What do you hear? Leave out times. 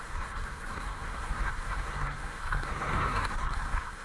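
A car driving slowly on a gravel road, heard from inside the cabin: a steady low rumble of engine and tyres with gravel road noise, swelling briefly a few times.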